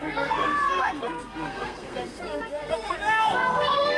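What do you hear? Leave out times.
Small crowd of spectators and players shouting and cheering without clear words after a goal.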